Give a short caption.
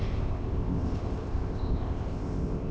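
Wind buffeting the microphone.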